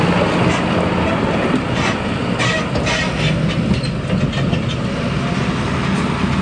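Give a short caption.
A tractor pulling a silage transport trailer rolls past close by, its engine running and the trailer rattling and knocking as it goes. Behind it the Claas Jaguar 970 forage harvester runs steadily, chopping maize.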